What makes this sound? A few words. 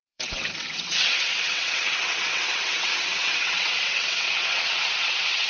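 sizzling ghee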